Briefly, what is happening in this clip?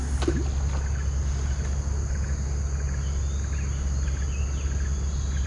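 Riverbank ambience.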